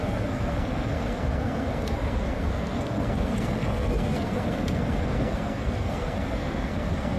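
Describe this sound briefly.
Steady rush of a fast-flowing river over stones.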